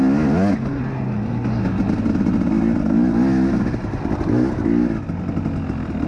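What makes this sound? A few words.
dirt bike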